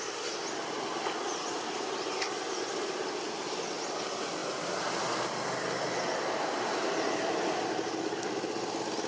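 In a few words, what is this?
ambient noise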